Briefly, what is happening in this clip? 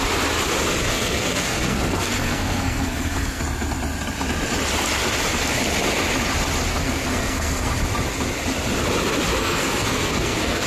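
Small waves washing in the shallows, with wind on the microphone.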